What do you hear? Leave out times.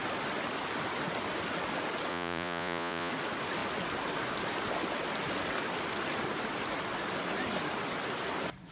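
Fast river rushing over rocks, a steady, loud rush of water.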